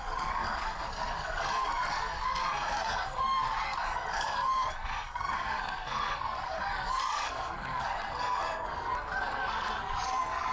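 A large flock of common cranes calling, a dense chorus of many overlapping trumpeting calls.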